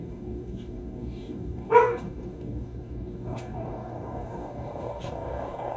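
American bullfrog calling while being handled: one short, loud croak about two seconds in, then a longer, buzzing call that builds from about three and a half seconds in.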